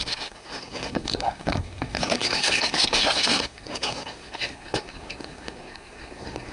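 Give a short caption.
Trek full-suspension mountain bike being ridden off down a rough, cracked trail.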